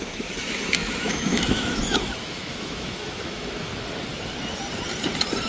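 Steady background noise with a few faint knocks and brief faint squeaks.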